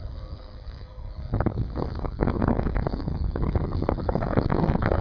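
Distant quarter-scale Piper Cub RC plane's 26cc two-stroke gas engine droning steadily in flight. About one and a half seconds in, loud wind buffeting on the microphone covers it.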